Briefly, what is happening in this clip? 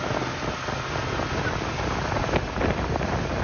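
Motorboat under way, its engine running with the rush of churning wake water and heavy wind buffeting the microphone.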